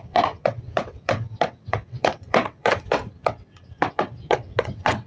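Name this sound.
spoon in bowl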